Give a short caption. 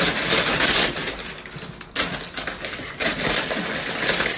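Stiff brown wrapping paper crinkling and tearing as animals roll and scrabble in it, a dense crackle.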